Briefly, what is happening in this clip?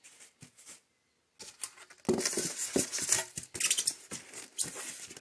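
Packing noises.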